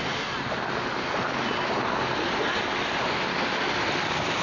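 Steady outdoor city street noise, a constant even rush with no distinct events.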